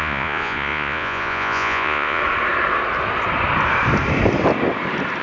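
Boeing 737-800's CFM56-7B jet engines running at low power as the airliner taxis, a steady whooshing whine strongest in the upper mid range.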